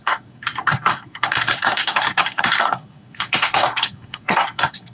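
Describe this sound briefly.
Typing on a computer keyboard.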